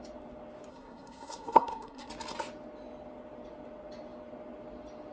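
A wooden stir stick knocks once sharply and then clicks and scrapes lightly for about a second, around two seconds in, over a steady faint hum.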